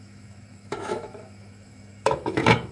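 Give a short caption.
Stirring utensil knocking and scraping against a metal cooking pot of soup.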